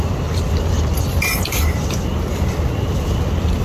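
A spoon clinking and scraping faintly in a metal camp bowl during eating, a few light clicks about a second in and again shortly after, over a steady low rumble.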